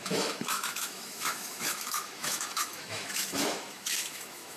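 Monitor lizard working an egg in its jaws: an irregular run of sharp crunching clicks and wet squishing as the shell breaks, with a couple of duller thumps.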